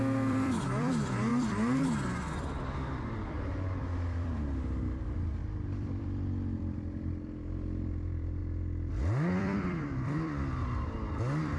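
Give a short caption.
Snowmobile engine under constantly changing throttle.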